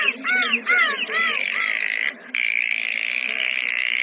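Dolphins calling: a quick run of chirping whistles, each rising and falling in pitch, about three a second. After a brief break about two seconds in comes one long, steady, high squealing whistle.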